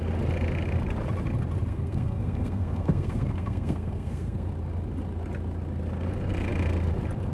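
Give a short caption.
Busy city street ambience: car traffic and the scattered voices of passers-by over a steady low rumble.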